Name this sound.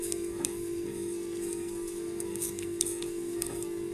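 camera lens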